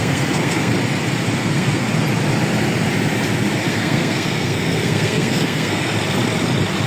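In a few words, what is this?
vehicle engine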